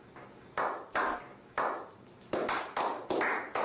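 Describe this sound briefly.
Slow clap by a small group.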